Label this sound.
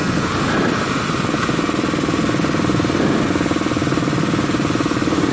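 motorcycle engine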